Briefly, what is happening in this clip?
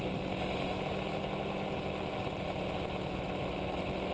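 Electric motors and propellers of an F450 quadcopter, heard from the GoPro on its frame.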